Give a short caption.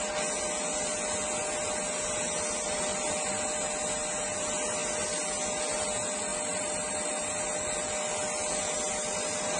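Parkside PBTS 370 B2 belt and disc sander's induction motor running steadily while a piece of fir is pressed against the spinning sanding disc, with a connected vacuum extractor running at the same time. A steady hum with two held tones under a loud hiss.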